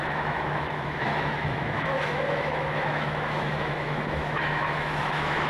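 Indoor ice rink ambience during a hockey game: a steady hiss and low hum of the arena, with a few faint sharp clacks from play on the ice about one, two and four and a half seconds in.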